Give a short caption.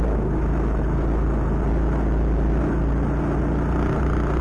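50cc Cub engine of a home-built four-wheel buggy tractor running steadily as it drives along, loud and close.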